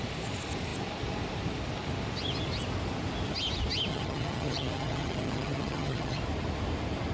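Birds chirping in short high calls, in small clusters about two and a half and three and a half seconds in, over a steady low background noise of the open countryside.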